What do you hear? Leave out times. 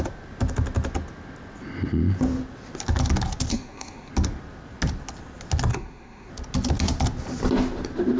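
Computer keyboard typing: irregular keystrokes in short runs with pauses between.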